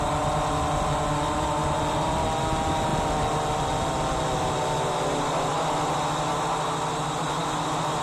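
Walkera Voyager 3 quadcopter's electric motors and propellers whining steadily, heard close up from the aircraft itself, several pitches together drifting slightly as it flies, over a rushing hiss of air.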